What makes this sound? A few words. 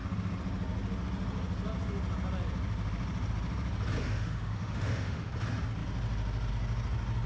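motorcycle engine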